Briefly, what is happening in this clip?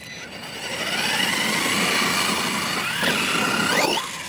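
Losi LMT radio-controlled monster truck's electric motor, on a 3S battery, whining in repeated surges that rise and fall in pitch as the throttle is worked, with its tyres scrabbling on dirt.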